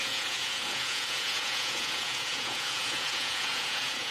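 Eggplant and minced chicken sizzling in sauce in a nonstick frying pan while being stirred with a wooden spatula: a steady hiss.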